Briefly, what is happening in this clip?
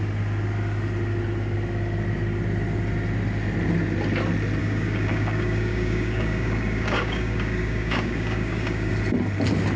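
Yanmar mini excavator's diesel engine running steadily, with about ten sharp wooden knocks scattered through as its grapple strikes and grips logs.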